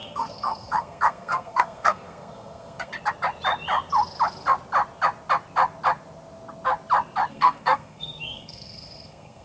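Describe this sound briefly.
Wild turkey yelping.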